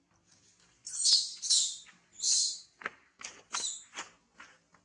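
Baby long-tailed macaque squealing in a string of short, high-pitched cries. The loudest three come between about one and three seconds in, followed by shorter, quicker squeaks.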